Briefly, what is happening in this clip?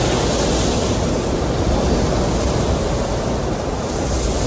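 Ocean surf: waves washing in and drawing back.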